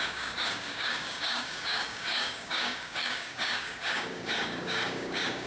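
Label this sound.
breathing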